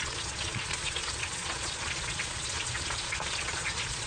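Chicken drumettes deep-frying in a wide steel pan of oil at about 350°F: a steady sizzle dotted with fine crackles.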